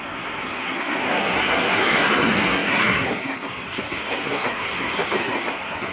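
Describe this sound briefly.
Indian Railways express train running through the station at speed.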